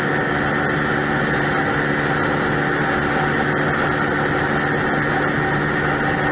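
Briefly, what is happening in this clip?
Lexmoto Milano scooter engine running steadily under way, with wind and road noise over the handlebar-mounted camera.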